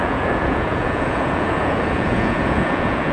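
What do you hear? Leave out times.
Airbus A330-300 jet passing.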